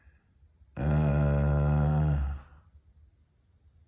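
A man's low, drawn-out wordless vocal sound while thinking, held at one steady pitch for about a second and a half, starting about a second in.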